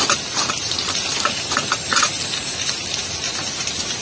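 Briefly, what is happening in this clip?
Food sizzling in a frying pan, a steady hiss.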